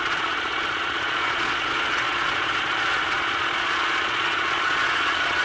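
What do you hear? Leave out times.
Cessna 206 Stationair's six-cylinder piston engine and propeller running steadily at low power as the plane rolls out and taxis on a dirt airstrip, heard from a microphone outside the airframe.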